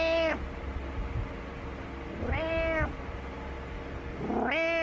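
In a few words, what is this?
cat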